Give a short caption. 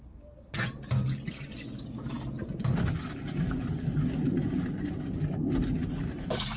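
Water running into a stainless steel pot in a stainless steel sink as the pot is washed, with two clunks of metal on metal.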